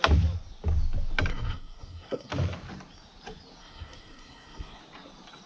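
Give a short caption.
Handling noise of a nylon dome tent on a wooden deck: fabric rustling with irregular knocks and clatter.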